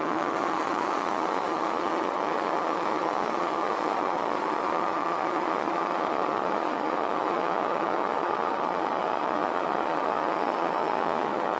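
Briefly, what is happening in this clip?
MTR M-Train electric metro train running at speed through a tunnel, heard from inside the carriage: a loud, steady rumble of wheels on rail and running gear that holds constant throughout.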